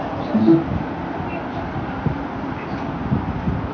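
Light handling noise from an Arduino board and its USB cable being swapped: a sharp click at the start and a few small knocks, with a brief low vocal murmur just under a second in, over a steady background hiss.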